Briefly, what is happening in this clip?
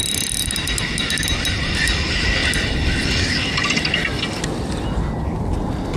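Spinning reel clicking and whirring while a hooked, hard-pulling sea trout is played on the line.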